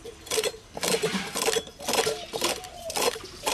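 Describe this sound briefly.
Rapid, irregular clinking and clicking of bangles on a wrist as hands work dried fish.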